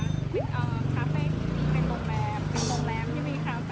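A motor vehicle engine idling close by, a steady low drone under women talking.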